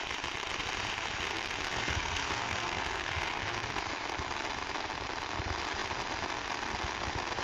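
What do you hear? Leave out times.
Fireworks display going off: a loud, dense, continuous crackle of many small explosions, with no separate big bangs standing out.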